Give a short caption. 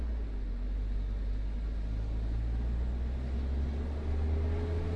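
Old intercity bus's engine running under load, heard from inside the bus: a deep, steady drone whose pitch steps up and down several times as it works through the gears.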